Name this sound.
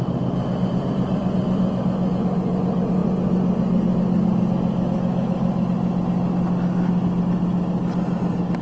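truck engine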